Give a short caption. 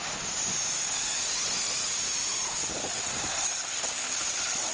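Electric motor and gear drive of a Tamiya TA-01 4WD RC car, heard from a camera riding on the car: a whine that rises and falls in pitch as it speeds up and slows, over a steady loud rush of tyre and vibration noise.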